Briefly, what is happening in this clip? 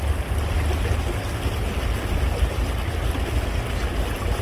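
Shallow rocky stream trickling and burbling steadily over stones.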